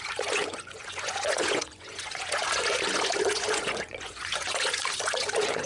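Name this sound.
water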